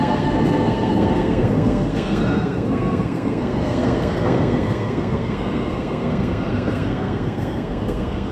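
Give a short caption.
R160 subway train pulling out of the station and accelerating away.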